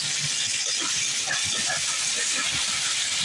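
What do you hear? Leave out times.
Thick spiced gravy with green tomato pieces sizzling in a metal kadai.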